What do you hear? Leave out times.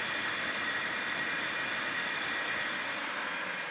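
Homemade bucket grain mill running loud and steady, its electric motor spinning a brush-cutter blade inside a plastic bucket to chop dry corn kernels into grits.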